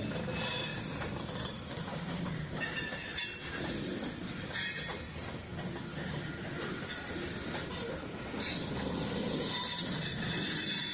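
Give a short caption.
Freight train of covered hopper cars rolling past with a steady rumble and clatter of steel wheels on rail, and high-pitched wheel squeal that comes and goes many times.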